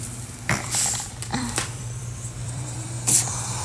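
A few short rustles and clicks, as of handling, over a low steady hum.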